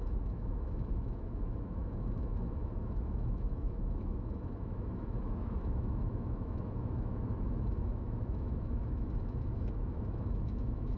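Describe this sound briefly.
Road and tyre noise inside a moving car: a steady low rumble.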